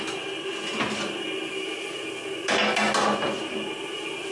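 Metal baking sheet slid out of the oven and set down on the gas range's grates: a couple of light knocks, then a loud clatter of metal clinks about three seconds in, over a steady hum.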